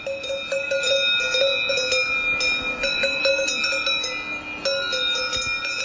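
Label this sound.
cowbell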